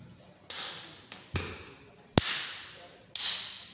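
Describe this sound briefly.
Sharp hand slaps from silat practice, about a dozen at uneven intervals, each echoing off the hall's hard walls and floor. A few dull thuds of bare feet stamping on the tiled floor fall among them.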